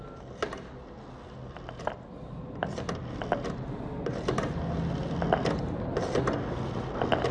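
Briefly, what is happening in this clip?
Telephone being handled and dialled: a few sharp clicks.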